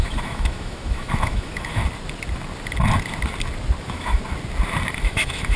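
Water slapping and knocking against a kayak hull in small, irregular knocks, with one sharper thump a little over two and a half seconds in.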